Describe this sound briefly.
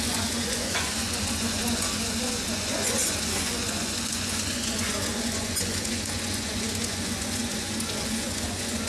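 Food sizzling on a steel teppanyaki griddle, with scattered sharp clicks and taps of the chef's metal spatulas against the plate.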